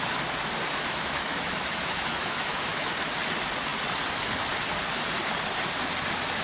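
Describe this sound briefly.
Artificial waterfall: water pouring in a continuous sheet down a long wall and splashing into the shallow channel at its foot, a steady, even rush of falling water.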